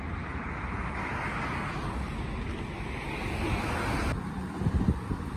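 Wind buffeting the phone microphone over city street traffic noise, with a swelling hiss that cuts off suddenly about two-thirds of the way in.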